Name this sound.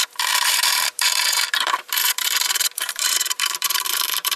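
hand plane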